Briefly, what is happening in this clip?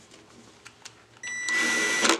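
Cordless power driver running in the mounting bolts of a Harley-Davidson four-piston front brake caliper.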